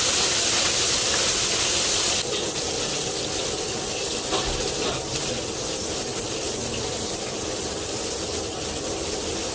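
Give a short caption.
A whole floured gurame fish deep-frying in a wok of hot oil. After a few light clicks.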